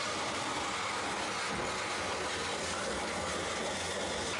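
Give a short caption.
John Deere compact track loader's diesel engine running while its steel front blade pushes and scrapes snow across the gravel driveway.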